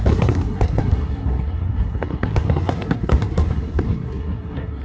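Aerial fireworks display going off: a rapid string of sharp cracks and bangs over a continuous low rumble of booming shells, easing off slightly near the end.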